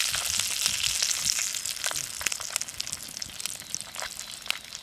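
Masala-coated carp pieces shallow-frying in oil in a clay pot, a steady sizzle with scattered pops and crackles. The fish is already well browned. The sizzle is loudest in the first couple of seconds and eases off after about three seconds.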